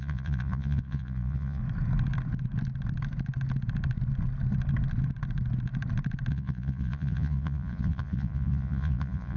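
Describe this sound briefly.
A mountain bike riding a dirt singletrack, heard through a bike-mounted action camera: a steady low rumble of wind buffeting and tyres on dirt, with scattered clicks and rattles as the bike goes over bumps.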